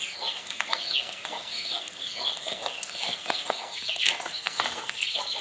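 A flock of young chicks peeping nonstop: many short, high, falling peeps, several a second and overlapping.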